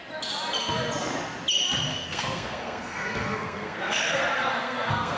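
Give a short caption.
Players and spectators chattering, echoing in a gymnasium.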